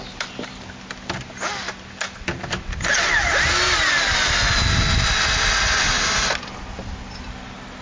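Cordless drill backing out the screw of an old flagpole holder from a stucco wall: a few clicks, then the drill motor runs for about three and a half seconds, its whine dipping in pitch as it takes the load and then holding steady, and stops suddenly.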